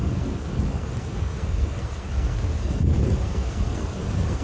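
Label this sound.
thunder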